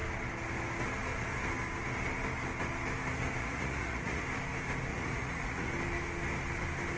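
Coach bus at highway speed heard from inside the cab: a loud, steady engine drone mixed with road and wind noise.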